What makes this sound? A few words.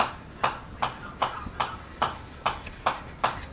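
golf club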